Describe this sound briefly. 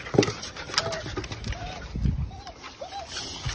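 A dove cooing in the background, a short series of four soft, evenly spaced coos of the same pitch.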